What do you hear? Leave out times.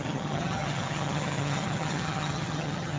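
Road traffic passing close by.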